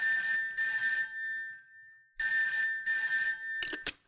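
Desk telephone ringing in a double-ring pattern: two short rings, a pause of about a second, then two more. Near the end the handset is lifted off its cradle with a short knock, cutting the ring off.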